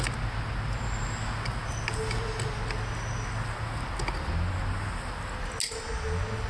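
A few sharp metal clicks, the loudest about six seconds in, as a small screwdriver is turned by hand to back a bent screw out of a magneto cover, over a steady low outdoor rumble.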